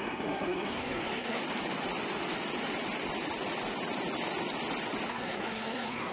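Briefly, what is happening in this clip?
Fast stream water rushing steadily against a fishing net held in the current.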